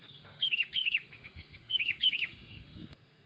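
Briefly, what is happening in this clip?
Sooty-headed bulbul calling: repeated short chattering notes throughout.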